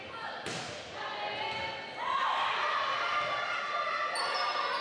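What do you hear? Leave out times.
Volleyball being hit back and forth in a gym, a series of sharp smacks spread through the rally, with players and spectators shouting and calling over it, all echoing in a large hall.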